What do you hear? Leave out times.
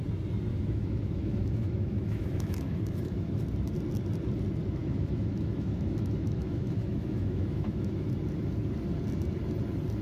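Cabin noise of a Boeing 777-300ER rolling along the taxiway after landing: a steady low rumble from the wheels on the pavement and the GE90-115B engines at idle.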